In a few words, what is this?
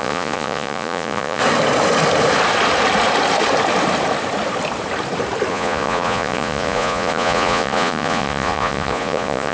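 sea water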